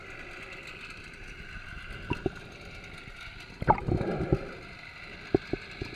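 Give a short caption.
Underwater sound: water gurgling over a steady, slowly wavering boat-engine whine, with scattered knocks.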